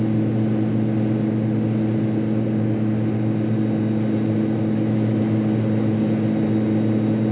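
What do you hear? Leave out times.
Westland helicopter engine running with the rotor blades turning, a steady low hum.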